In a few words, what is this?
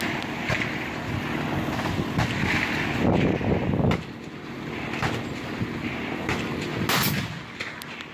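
gunfire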